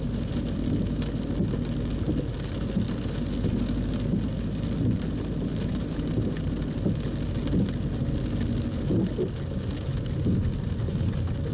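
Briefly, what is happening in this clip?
Heavy rain falling on a car's roof and windscreen, heard from inside the moving car as a steady hiss over a constant low rumble of the car on the wet road.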